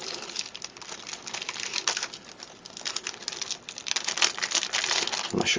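Clear plastic wrapper of a packet of ration cereal biscuits being torn open and handled, with irregular crinkling and crackling.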